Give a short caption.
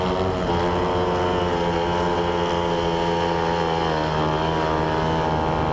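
500 cc single-cylinder speedway motorcycle engine running at race speed, heard from a camera mounted on the bike.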